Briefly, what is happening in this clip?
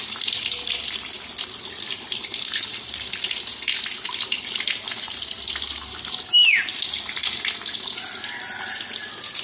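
A caged green parakeet giving a few short, gliding squawks, four in all.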